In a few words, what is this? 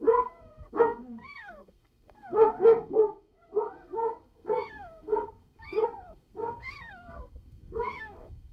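puppy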